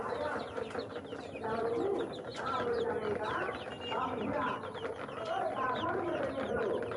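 A flock of young chicks peeping constantly in quick, short falling chirps, with hens clucking lower beneath them.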